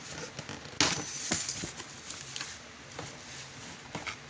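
Cardboard shipping box being pulled open by hand: a sharp tear about a second in, then crinkling and rustling of the cardboard flaps with scattered small clicks.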